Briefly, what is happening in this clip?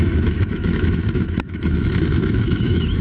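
Tamiya Madcap RC car's electric motor whining and rising in pitch each time it accelerates, over a loud, steady rumble of tyres and chassis on the road surface. It is heard up close from a camera clamped to the car's bumper.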